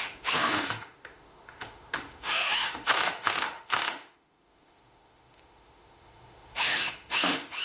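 DeWalt cordless impact driver driving screws into plywood in short bursts: two near the start, four in quick succession around the middle, then three more near the end, the motor pitch sliding as each screw runs in.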